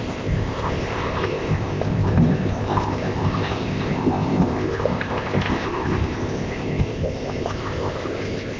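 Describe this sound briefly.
Shallow seawater lapping over a sandy bottom at the water's edge, a faint, even watery wash with a steady low hum underneath.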